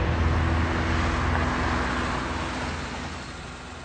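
A car engine running with tyre and road noise, loud at first and fading steadily over about three seconds.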